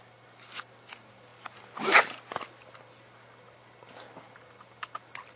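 A carp rod being cast: one loud, short whoosh about two seconds in as the rod swings through and line zips off the reel's spool, with a few faint clicks before and after.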